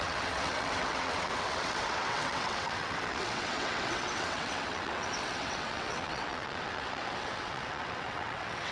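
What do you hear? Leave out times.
VIA Rail passenger train's cars rolling across a steel girder railway bridge: a steady rumble of wheels on rail that slowly eases off.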